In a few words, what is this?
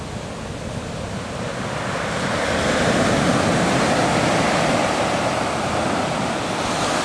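ocean waves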